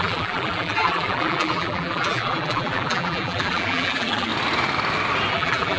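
Steady background noise with a few light clicks of a metal spatula against a large flat iron griddle as meat is stirred and pushed around on it.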